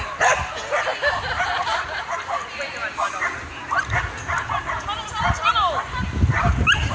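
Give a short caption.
Dog barking and yipping in short calls over a background of people's voices.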